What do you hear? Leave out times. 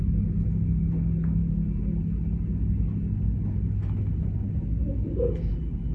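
Steady low hum of room tone.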